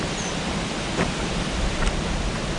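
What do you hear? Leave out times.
Steady rushing outdoor noise of wind and rustling on a camera carried on a walk.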